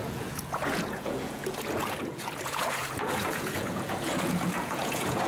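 Water splashing and slapping around a boat's hull, with a hooked fish thrashing at the surface alongside and wind buffeting the microphone.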